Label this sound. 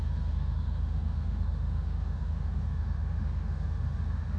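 locomotive engine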